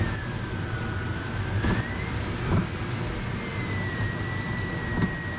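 Road and tyre rumble under a moving car, with four sharp clunks from the front suspension, the knock of a worn sway bar end link. A thin, high steady whine runs along with it.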